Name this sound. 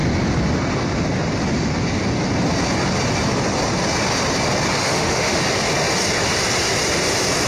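jet airliner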